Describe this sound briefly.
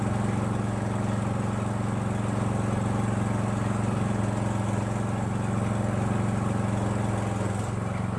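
Briggs & Stratton 17.5 HP engine of a Troy-Bilt (MTD) lawn tractor running steadily.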